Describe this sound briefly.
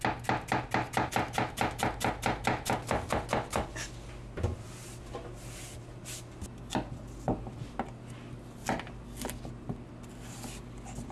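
Chef's knife chopping celery and carrots on a plastic cutting board.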